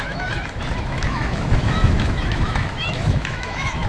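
Voices calling and shouting across a football pitch, short and scattered, over a steady low rumble.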